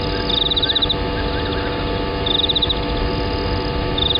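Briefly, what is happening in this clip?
Night chorus of a calling animal.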